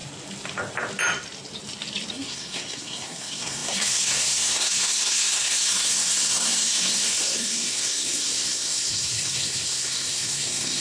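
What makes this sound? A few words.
frying food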